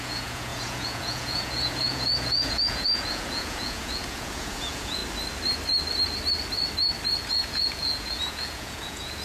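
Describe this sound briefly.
Ducklings peeping.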